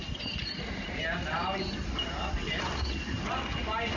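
Horse cantering on an arena's sand footing, its hoofbeats thudding dully in a steady rhythm, with a steady high whine behind.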